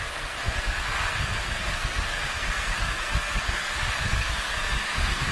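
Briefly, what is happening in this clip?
Can-Am Spyder three-wheeled motorcycle running steadily at cruising speed, heard from the rider's seat with wind buffeting the microphone in irregular low gusts.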